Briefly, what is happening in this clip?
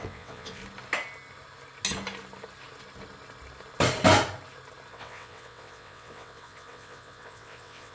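Chicken simmering in yogurt sauce in a stainless steel pot, a steady low bubbling.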